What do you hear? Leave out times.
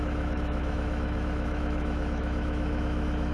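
An engine idling steadily, an unchanging drone of even tones.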